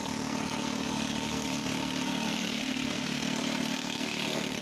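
An engine idling steadily, loud and close, with an even low hum.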